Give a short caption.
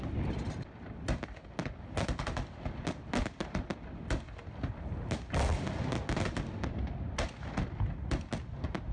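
Festive salute: salute guns booming and fireworks shells bursting overhead in a dense, irregular run of sharp bangs and crackles.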